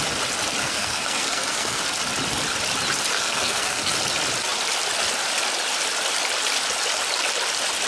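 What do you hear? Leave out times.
Steady rush of running water trickling and gurgling into the pond.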